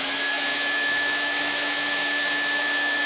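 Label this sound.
fogger motor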